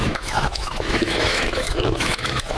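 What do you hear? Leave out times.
Freezer frost being bitten and chewed close to the microphone: continuous loud crunching and crackling, full of small snaps.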